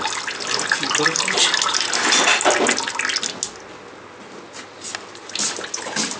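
Used engine oil pouring from a car's sump drain hole into a container, a steady splashing stream that stops about three and a half seconds in. A few light knocks and scuffs follow.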